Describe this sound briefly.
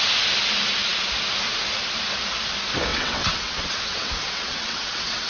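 Model train rolling slowly over the layout's track and points: a steady hiss with a few faint, irregular clicks of the wheels over rail joints.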